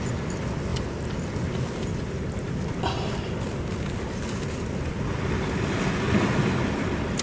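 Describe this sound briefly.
Steady low wind rumble on the microphone outdoors, with a few faint clicks.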